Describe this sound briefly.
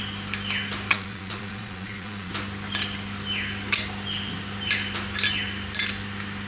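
Light metallic clicks and clinks of a spanner working the adjuster and lock nut of a rotary screw compressor's minimum pressure valve. There are about eight scattered taps.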